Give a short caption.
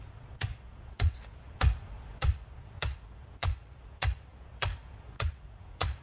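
Hammer pounding a quarter-inch steel rebar trap stake with a washer welded to its top into the ground.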